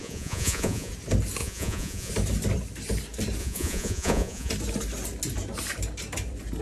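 American bully puppies moving and being handled in a pen of wood-shavings bedding: irregular scratching, rustling and clicks with dull low knocks.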